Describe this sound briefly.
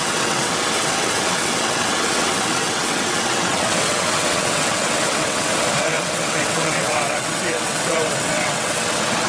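Steady, loud rushing hiss of a flame-spray metalizing gun's gas and air jet spraying metal onto a lathe-turned motor shaft.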